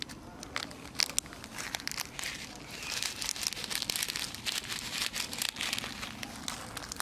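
Plastic food packet crinkling and rustling as it is handled, in quick crackly bursts that grow denser about three seconds in.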